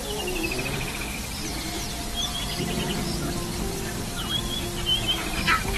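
Wild birds calling faintly: a falling trill of quick notes, then shorter chirps. A low steady hum sits underneath, and near the end comes a cluster of short, higher calls.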